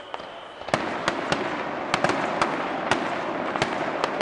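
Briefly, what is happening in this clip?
Aerial fireworks bursting.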